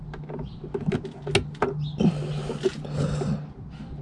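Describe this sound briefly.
Screwdriver undoing the screws that hold a mass airflow sensor housing: scattered clicks and knocks of the tool on screws and plastic, with two stretches of scraping.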